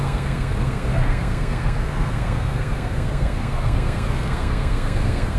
Shuangcheng St., Taipei City - Walking across the different streets
Walking across the different streets, Environmental sounds, Motorcycle sound, Traffic Sound, Binaural recordings, Zoom H4n+ Soundman OKM II